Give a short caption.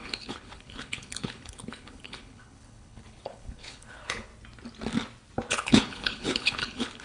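Close-up chewing of crispy bread croutons, in runs of small crunches and crackles.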